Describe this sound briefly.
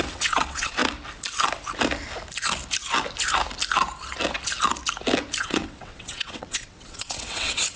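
Close-miked biting and chewing of white shaved ice: a dense, continuous run of crunches as the icy chunks are crushed between the teeth.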